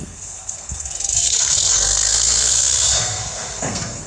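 An engine running, growing louder from about a second in and easing off near the end, with a low steady hum and a strong hiss over it.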